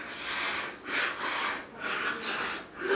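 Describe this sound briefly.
A person breathing hard and snorting.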